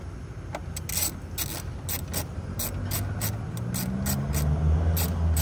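Hand ratchet clicking in short runs as the dashboard panel screws are driven back in. A vehicle engine hum grows louder near the end.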